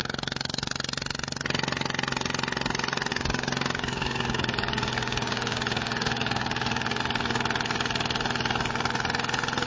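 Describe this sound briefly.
Single-cylinder diesel engine of a two-wheel walking tractor running steadily under load as it puddles a flooded rice paddy, with a fast, even beat.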